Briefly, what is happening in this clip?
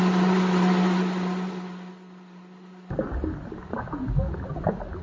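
Small electric motor of a miniature model concrete mixer running with a steady hum.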